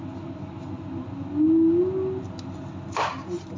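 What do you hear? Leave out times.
Kitchen knife slicing through a red radish onto a plastic cutting board.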